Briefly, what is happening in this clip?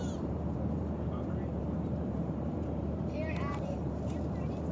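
Steady airliner cabin noise from the engines and the air rushing past: an even low rumble with a hum underneath that does not change. A few faint ticks and murmurs sit on top of it.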